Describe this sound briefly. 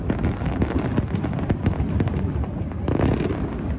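Aerial fireworks display.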